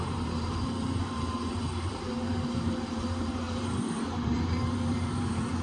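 Caterpillar hydraulic excavator's diesel engine running steadily under load, a constant low hum with held tones over it, as the boom and bucket dig and dump soil.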